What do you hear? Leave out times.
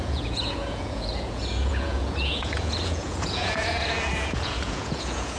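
Open-air ambience: scattered short, high bird chirps over a steady low rumble of wind.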